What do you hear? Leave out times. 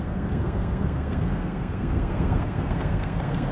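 A car's engine and tyres running in a steady low rumble, heard from inside the cabin while driving.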